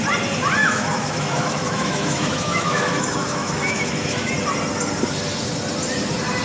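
An insect chirping in a fast, even, high-pitched pulse, about five chirps a second, pausing briefly near the end, with a few faint bird chirps now and then.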